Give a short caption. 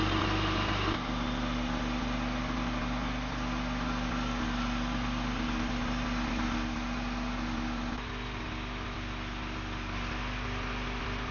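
Homemade horizontal bandsaw mill running on its 13 hp petrol engine, the band blade cutting through an old poplar log. A steady engine drone sits under the sawing noise, and the sound shifts abruptly several times.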